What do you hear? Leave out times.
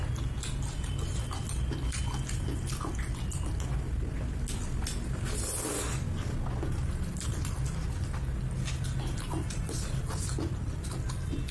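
Close-up eating sounds: a person chewing chicken momos and noodles.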